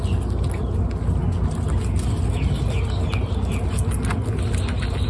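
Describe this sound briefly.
Guinea pigs crunching dry pellets from their bowls: many small, irregular crunching clicks. Faint high chirps come in short runs a few times over a steady low hum.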